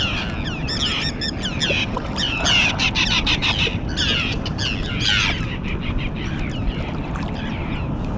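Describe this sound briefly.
A flock of gulls, the anglers' "liar birds", calling over and over, many overlapping calls, busier in a few stretches.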